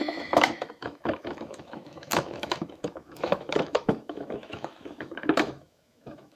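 Clear plastic packaging bag crinkling and crackling as it is handled and picked open by hand: a dense, irregular run of small crackles and clicks.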